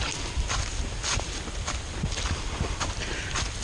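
A hiker's footsteps on a woodland trail while walking uphill: soft, uneven footfalls.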